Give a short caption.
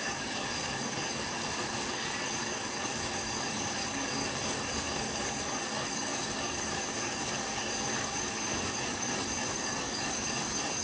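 CNC vertical lathe turning a cast-iron brake workpiece: a steady machine hum.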